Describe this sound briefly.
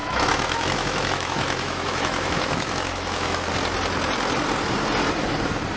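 Farm tractor engine running steadily while the tractor pushes soil with a front dozer blade.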